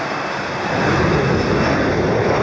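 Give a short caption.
Boeing 737-400's jet engines running at high power: a loud rumbling roar that swells and ebbs.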